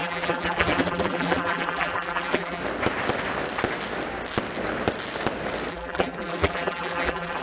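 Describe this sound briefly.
An aerial fireworks display.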